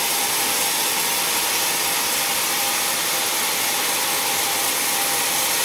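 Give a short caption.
Band sawmill's blade running and cutting lengthwise through a thick squared block of wood: a steady sawing noise with a faint constant whine.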